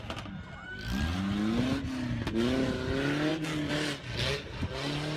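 Toyota off-road truck's engine revving hard in repeated bursts, the pitch climbing and dropping with each one as the truck works through a dirt obstacle course. A few sharp knocks sound in between.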